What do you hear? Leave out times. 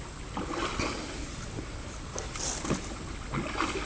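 Canoe paddles dipping and pulling through calm water in irregular strokes, with splashes and drips, over a steady high-pitched hiss.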